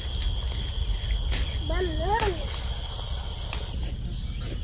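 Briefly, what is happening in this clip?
Forest insects droning steadily at a high pitch.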